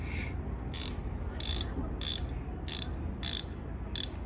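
Milwaukee 3/8-inch-drive slim-profile ratchet swung back and forth by hand, its pawl clicking in six short runs about two-thirds of a second apart.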